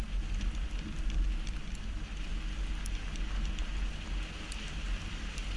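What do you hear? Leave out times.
Subaru XV's tyres running over a gravel dirt track, heard from a camera mounted low beside the front wheel: a steady low rumble with a hiss of gravel. Scattered sharp clicks.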